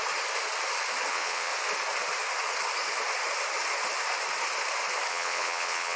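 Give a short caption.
Running water.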